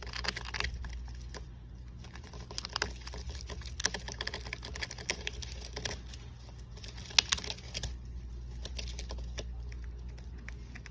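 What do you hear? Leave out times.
Hamster scratching and digging at the corner of its enclosure in wood-shaving and paper bedding.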